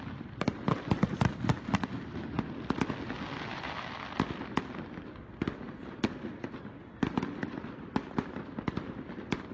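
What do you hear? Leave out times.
Aerial fireworks display: many sharp bangs from bursting shells in quick, irregular succession, over a continuous noisy wash.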